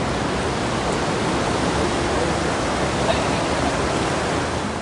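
River water rushing over shallow rapids and limestone ledges, a steady rush that drops out suddenly near the end.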